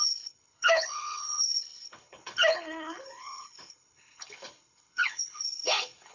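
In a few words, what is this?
dog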